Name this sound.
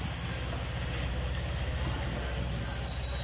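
rickshaw ride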